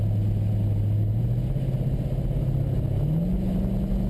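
Mercedes-Benz E55 AMG's V8 engine, heard from inside the cabin, pulling hard down a straight. Its note climbs in pitch in two steps, once about one and a half seconds in and again about three seconds in.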